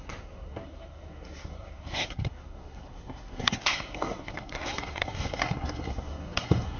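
Footsteps crunching and scuffing over a debris-strewn floor: irregular crunches and clicks, with a sharper knock about six and a half seconds in.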